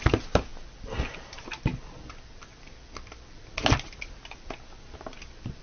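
Light clicks and taps of hands handling a cardboard trading-card hobby box, with one sharper knock about four seconds in.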